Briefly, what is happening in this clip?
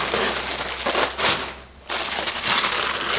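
Plastic packaging crinkling and rustling as a boxed car grille is unpacked: a clear plastic bag and a pink packing bag are handled, and a cardboard box lid is moved.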